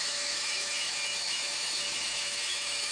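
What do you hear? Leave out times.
Jet horizontal metal-cutting bandsaw running steadily as it cuts through a steel pipe, a constant machine whine.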